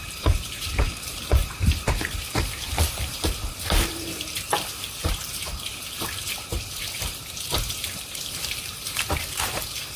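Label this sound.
knocking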